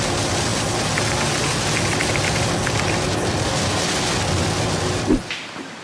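Rain beating on a moving van's windshield and roof, heard inside the cabin over the steady rumble of tyres and engine on the highway. A few faint ticks of drops come through. The sound cuts off with a brief thump shortly before the end.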